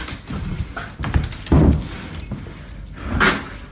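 A small dog moving about on a hardwood floor: faint, scattered clicks and taps, with a couple of soft thumps.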